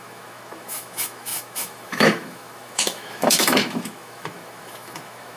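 Handling noise at a soldering bench: a few light ticks, then a sharp knock and a short clatter of small hard objects as the soldering iron is put down and the device's enclosure is picked up and handled.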